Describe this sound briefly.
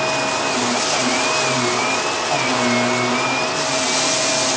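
Bagless upright vacuum cleaner running as it is pushed over rug and carpet: a steady motor whine with a higher wavering whine over the airflow hiss.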